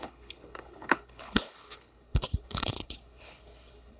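Plastic clicks and knocks from a Roomba robot vacuum being handled off and back onto the floor during its cliff-sensor test, with a heavier knock about one and a half seconds in and a quick cluster of clicks near the three-second mark.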